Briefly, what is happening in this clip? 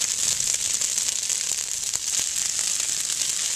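Grass and brush fire crackling and hissing: a steady, dense crackle of many small snaps, with a few louder pops standing out.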